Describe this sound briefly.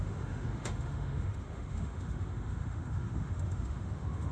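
Steady street-side traffic rumble from passing motor vehicles, with faint background voices.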